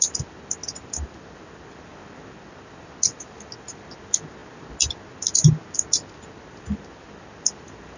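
Computer keyboard typing: faint, irregular runs of short keystroke clicks with short pauses between them.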